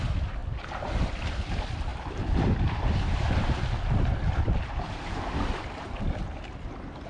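Wind rumbling on the microphone over water sloshing and splashing, easing off in the last second or two.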